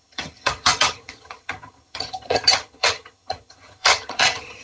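Irregular plastic clicks and knocks as batteries are pressed into the spring contacts of a toy RC tank's battery compartment, the loudest knock near the end, over a faint steady hum.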